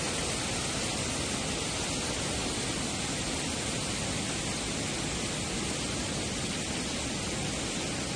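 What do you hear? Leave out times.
Mountain stream running high in the rainy season, white water cascading over boulders in a loud, steady rush with no letup.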